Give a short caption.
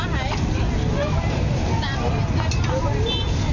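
Steady low rumble of road traffic and engines.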